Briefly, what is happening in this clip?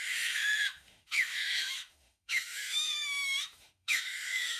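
Dogs barking and yelping.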